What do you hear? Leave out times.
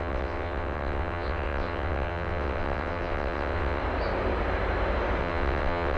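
DB Cargo class 232 'Ludmilla' diesel locomotive approaching with a train of tank wagons, its engine rumble and running noise growing steadily louder.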